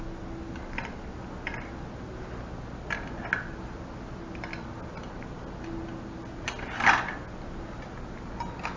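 Steel surgical instruments, hemostatic forceps and a stainless kidney dish, giving scattered faint clicks and clinks, with a louder metallic clatter about six and a half seconds in.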